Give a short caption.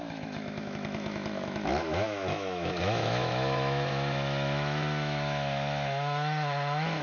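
Small two-stroke chainsaw running at high throttle, cutting through a felled tree trunk, its pitch wavering as the chain bites.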